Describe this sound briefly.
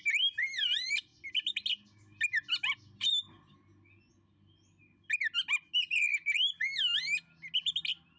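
Oriental magpie-robin (kacer) singing.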